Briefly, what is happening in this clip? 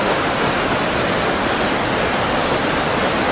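Steady, loud rushing of tsunami floodwater, an even roar with no breaks.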